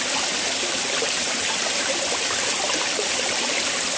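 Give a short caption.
Mountain valley stream running steadily over rocks, a continuous even rush of water.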